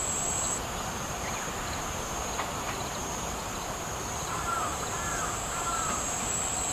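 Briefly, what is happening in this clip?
Rural outdoor ambience beside a railway line.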